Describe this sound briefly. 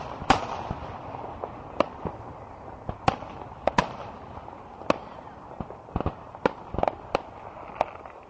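Fireworks display.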